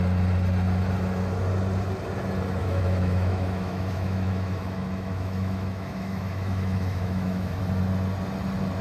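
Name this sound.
combine harvester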